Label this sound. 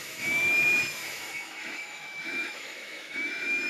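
vacuum cleaner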